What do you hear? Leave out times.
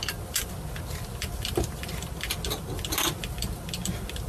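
Aluminium servo brackets and small bolts and nuts clinking and clicking against each other as they are handled and fitted together.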